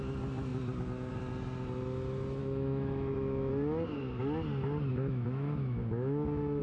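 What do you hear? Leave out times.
Two-stroke Arctic Cat snowmobile engine running close up as the sled rides down a trail, its revs rising and falling again and again with the throttle.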